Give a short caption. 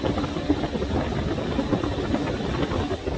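1991 25 HP Mercury two-stroke outboard running with the boat under way but not up on plane.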